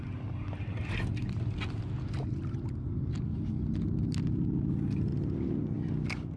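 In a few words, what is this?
boat motor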